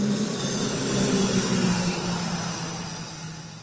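Twin-engine turboprop airliner's engines and propellers running as it passes low over the runway: a steady rush over a low propeller drone. It swells slightly about a second in, then fades as the aircraft moves away.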